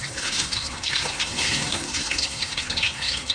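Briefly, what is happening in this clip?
Cooking oil poured in a thin stream from an aluminium pot into a large hot iron karahi.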